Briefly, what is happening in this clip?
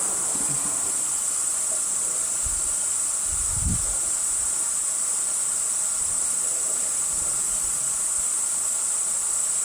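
Steady high-pitched chorus of crickets.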